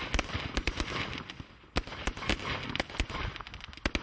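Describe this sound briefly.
A 100-shot air-bomb-style firework cake firing.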